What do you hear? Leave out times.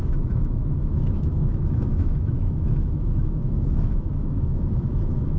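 Steady low rumble of a car on the move: engine and road noise.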